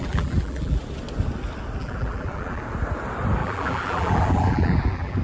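A car drives past close by, with wind rumbling on the microphone throughout. A hiss of tyres on the road swells and fades, loudest about three and a half seconds in.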